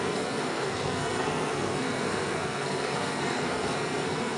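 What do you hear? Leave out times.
Oxy-fuel torch flame hissing steadily while it preheats cast iron before welding.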